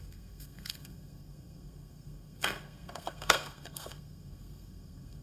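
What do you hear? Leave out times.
Handling noise from unboxing.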